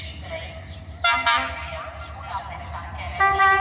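Horn of the approaching GM-class diesel-electric locomotive 641219-6, sounding a short double toot about a second in and a longer, louder blast near the end.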